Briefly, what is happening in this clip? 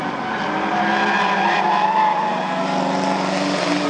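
Drift cars' engines revving up and down again and again as they slide sideways through the corners, with tyre squeal.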